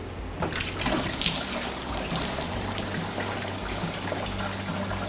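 Engine coolant pouring from the radiator's lower hose outlet into a drain pan as the hose comes off, starting about half a second in and running on steadily.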